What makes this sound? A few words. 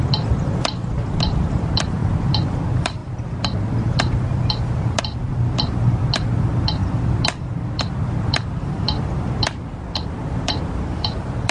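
practice pad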